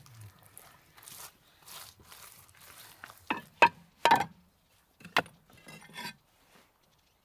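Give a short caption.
Wet mortar being worked by hand and clay bricks set into it.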